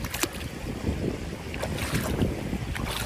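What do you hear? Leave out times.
Shallow river water running over stones, with gusts of wind buffeting the microphone in uneven low rumbles.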